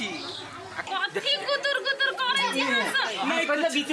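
Speech only: people talking in dialogue. A low background hum under the voices cuts off about a second in.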